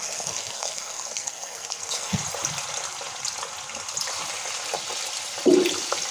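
Raw chicken pieces frying in hot oil in a karahi: a steady sizzle with scattered small crackles as more pieces go into the oil. There is a single louder thump about five and a half seconds in.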